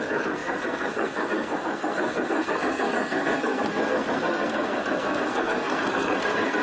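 Large-scale model steam locomotive and its freight cars running steadily past on the track, a continuous mechanical running sound with a fast, even clatter.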